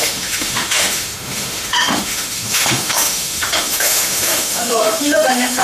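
Wooden pestle pounding and grinding crumbled amaretti biscuits and cocoa in a glass bowl: repeated crunching strokes and knocks against the glass.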